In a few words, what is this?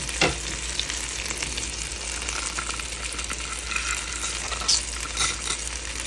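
frying fish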